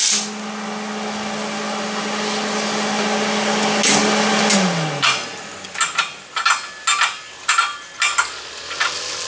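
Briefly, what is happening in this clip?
MIG welder tacking a square steel tube to a steel plate.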